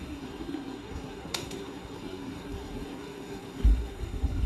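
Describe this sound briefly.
A utensil spreading cream over custard in a glass baking dish.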